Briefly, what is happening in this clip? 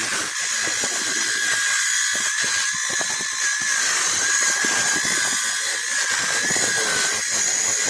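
Handheld coffee harvester's small electric motor running with a steady high whine, its pitch dipping briefly each time the head works into the branches.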